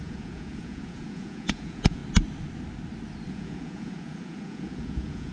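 Three sharp knocks in quick succession about one and a half seconds in, and a fainter one near the end, over a steady low rumble.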